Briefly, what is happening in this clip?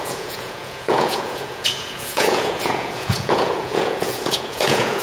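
Tennis rally.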